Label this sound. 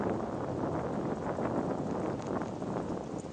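wind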